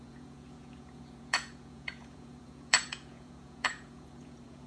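A metal spoon clinking against a small ceramic bowl as it works in the bowl: about five sharp clinks at uneven intervals, three of them louder, each ringing briefly.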